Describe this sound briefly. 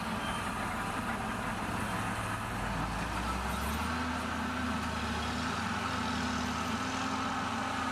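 Caterpillar motor grader's diesel engine working steadily while blading dirt.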